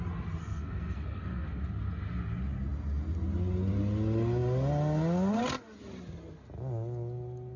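Mazda RX-7's rotary engine accelerating hard, its pitch climbing steadily to high revs, then cutting off with a sharp crack about three-quarters of the way through as it shifts, and pulling again in the next gear shortly after.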